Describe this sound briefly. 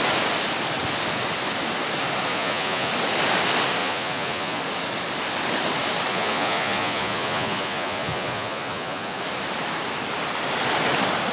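Small lake waves breaking and washing up on a sandy shore.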